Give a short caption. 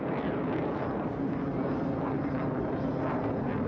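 Jet engine noise from Blue Angels Boeing F/A-18 Super Hornets flying over the show line: a loud, steady rush with crackle.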